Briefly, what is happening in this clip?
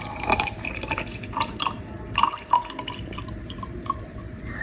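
Water poured slowly from a plastic gallon jug into a plastic graduated cylinder: faint, irregular drips and trickling as the cylinder fills.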